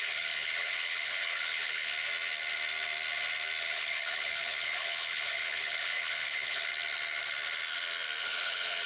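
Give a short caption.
Dremel rotary tool on a homemade CNC router running at high speed, its small rounded bit grinding traces into a copper-clad circuit board.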